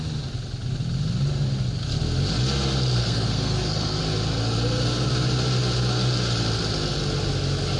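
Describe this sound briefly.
Snowmobile engine running while riding, heard close up from the machine itself, its pitch rising and falling with the throttle.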